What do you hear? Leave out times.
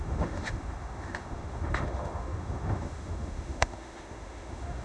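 Wind buffeting a phone microphone as a steady, uneven low rumble, with a couple of sharp clicks late on.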